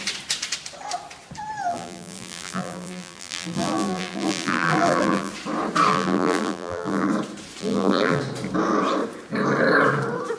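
Five-week-old Australian Labradoodle puppies growling at each other as they play-fight, in repeated short bursts from about three and a half seconds in.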